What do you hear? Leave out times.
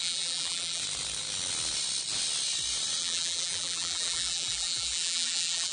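Homemade angle grinder driven by a 775 DC motor, its cut-off disc grinding into a metal pipe: a steady, harsh grinding hiss with the motor's low hum beneath it.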